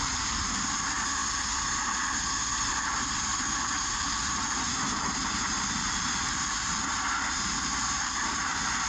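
Abrasive media blasting: compressed air and grit streaming from a blast nozzle onto a van's steel bodywork, a loud steady hiss that does not let up.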